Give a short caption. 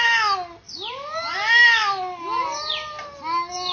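Two domestic cats yowling at each other in a standoff: long, wavering calls that rise and fall, one after another with short gaps and at times overlapping. It is the threat yowling of cats on the verge of a fight.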